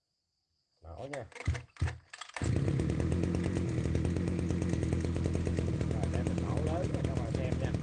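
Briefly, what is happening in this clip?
Mitsubishi TL33 33cc two-stroke brush cutter engine starting on the recoil starter and idling steadily.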